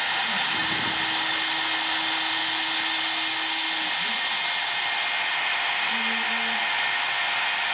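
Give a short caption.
CNC router spindle running steadily at high speed, its engraving bit milling isolation traces into a copper-clad circuit board, with a constant high whine over the cutting noise.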